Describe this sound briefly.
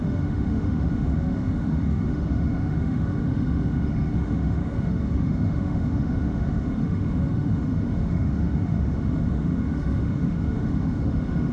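Airliner cabin noise during climb-out: the wing-mounted turbofan engines running steadily at climb power, a deep, even rumble with a few faint, steady whining tones above it.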